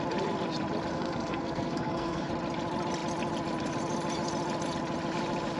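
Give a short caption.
Boat's outboard motor running steadily at trolling speed, a constant pitched drone.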